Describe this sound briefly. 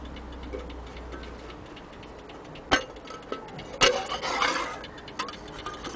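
Antique Ansonia metal-case mantel clock ticking steadily, its brass movement running.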